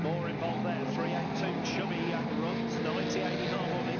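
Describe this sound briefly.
Several banger racing cars' engines running and revving as they lap the oval, many engine notes overlapping and rising and falling with the throttle.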